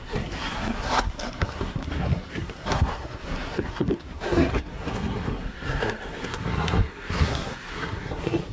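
Caver's oversuit and gear scraping, rustling and knocking against rock while squeezing up through a tight mine passage, with heavy breathing and grunts close to the microphone.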